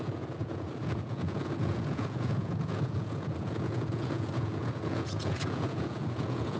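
Fishing boat's engine running with a steady low hum, mixed with wind on the microphone and the wash of a choppy sea.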